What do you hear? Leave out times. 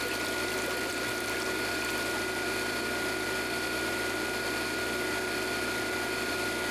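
Small DC motor of a toy borewell drilling rig running steadily with a thin whine as its drill pipe churns into wet sand.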